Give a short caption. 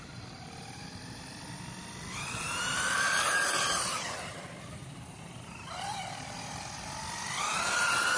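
Brushless electric motor of a ZD Racing 1/10 RC monster truck whining at high speed, the pitch rising as it accelerates and falling as it passes, several times.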